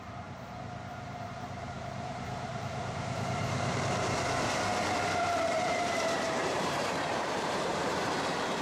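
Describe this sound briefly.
A diesel-hauled CSX manifest freight train passing close by.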